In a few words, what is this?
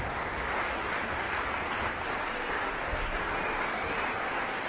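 applause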